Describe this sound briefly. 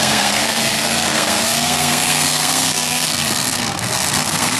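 Big eight-cylinder demolition derby car engines running and revving under load as the cars push against one another.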